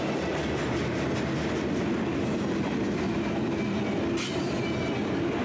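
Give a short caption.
Double-stack intermodal container well cars rolling past on steel rails, wheels clattering over the track with some steady squealing.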